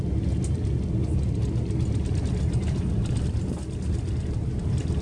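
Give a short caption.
Cabin noise of a Boeing 777-300ER on its landing roll: a loud, steady low rumble of the engines and the wheels on the runway.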